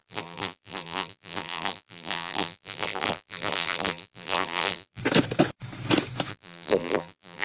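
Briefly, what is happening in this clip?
Irregular clacks and knocks of plastic bottles, yogurt cups and food containers being set into clear plastic fridge organizer bins and on the shelves.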